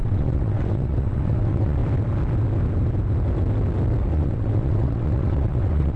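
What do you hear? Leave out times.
A steady low rumble with a faint hiss over it, unchanging throughout.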